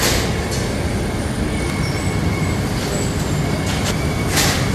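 Steady low mechanical rumble, with two short sharp knocks, one just after the start and one near the end.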